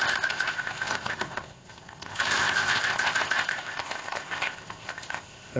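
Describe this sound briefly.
LEGO bricks and Technic parts clicking and snapping as they are handled and fitted onto the engine's axle.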